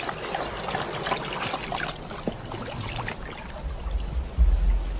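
Water splashing and sloshing in a plastic paddling pool as a young honey badger plunges and paddles about in it, with a louder low bump near the end.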